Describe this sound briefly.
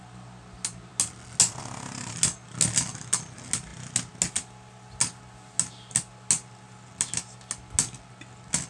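Two Beyblade Burst spinning tops, Cyclops and a Fafnir, clashing again and again in a plastic stadium.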